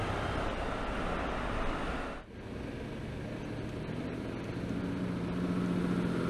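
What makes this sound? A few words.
truck engine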